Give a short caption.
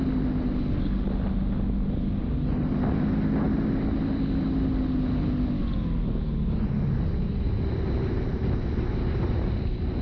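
Electric motor and pusher propeller of a Ranger 2400 RC plane, heard from its onboard camera with wind rushing past.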